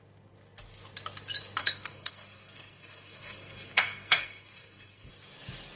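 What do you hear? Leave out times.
A spoon and spatula click, knock and scrape against a non-stick wok as cooked rice is tipped in and stirred into nearly set egg.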